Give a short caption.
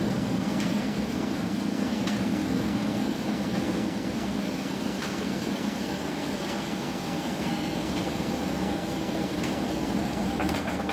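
Commercial masala grinding mill running steadily while dried bay leaves are hand-fed into its hopper: a loud, even mechanical drone with scattered clicks and rattles from the leaves being crushed.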